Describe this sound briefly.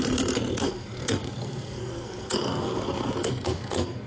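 Two Beyblade Burst spinning tops, one of them Jet Wyvern, spinning on a plastic stadium floor: a steady whir broken by about a dozen sharp clacks at uneven intervals as they collide.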